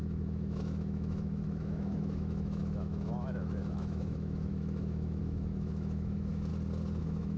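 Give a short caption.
Triumph Rocket III's inline three-cylinder engine running steadily at cruising speed, heard from the handlebars with wind noise over it. The engine note holds an even pitch and loudness throughout, with no revving or gear changes.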